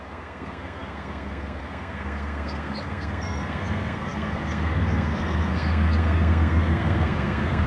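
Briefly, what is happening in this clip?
Diesel locomotives of an approaching freight train, their engines rumbling low and growing steadily louder as the train draws nearer.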